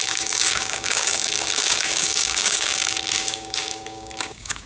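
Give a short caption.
Plastic piping bags crinkling as hands squeeze slime and foam-bead slime out of them.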